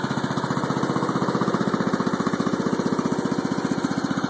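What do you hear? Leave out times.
Huskee riding lawnmower's OHV engine idling steadily and smoothly, its carburetor freshly cleaned.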